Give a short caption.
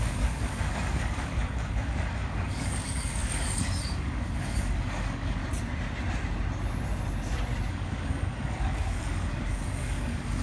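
Intermodal freight train cars rolling past, a steady rumble of steel wheels on rail, with short high-pitched wheel squeals now and then.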